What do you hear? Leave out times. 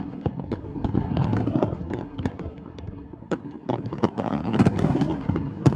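Fireworks display: aerial shells bursting in quick succession, a dense string of sharp bangs and crackling.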